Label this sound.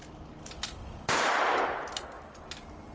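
handgun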